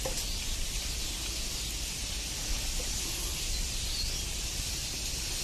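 Steady outdoor background hiss with a low wind rumble on the microphone. A couple of faint taps come as boiled egg halves and yolks are handled on a steel plate.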